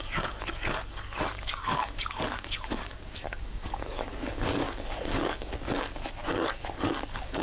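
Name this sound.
ice chewing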